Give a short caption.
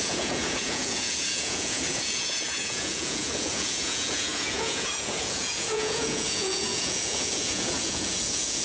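Freight cars of a passing mixed freight train rolling by at trackside: steady noise of steel wheels on rail with a high hiss and some wheel squeal.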